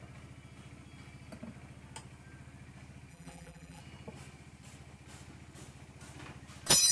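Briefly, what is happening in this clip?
Steel tire lever and hands working a motorcycle tire on its alloy wheel.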